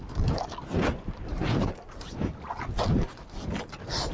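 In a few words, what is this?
handling noise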